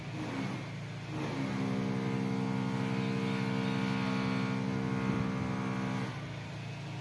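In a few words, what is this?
engine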